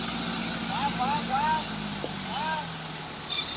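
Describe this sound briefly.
Lifted off-road pickup's engine revving up and easing off again and again as the truck crawls through mud and tall grass on big mud tyres.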